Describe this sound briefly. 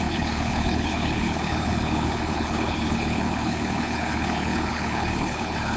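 Massey Ferguson 241 DI tractor's three-cylinder diesel engine running steadily under load as it pulls its cage wheels through deep paddy-field mud.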